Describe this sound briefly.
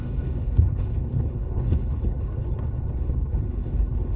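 Cabin-heard rumble of a 2018 Honda Civic Si's 1.5-litre turbo four-cylinder and road noise as the manual car pulls away in first gear, growing gradually louder.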